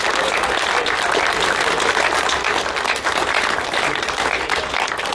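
Crowd applauding: a dense, steady patter of hand claps.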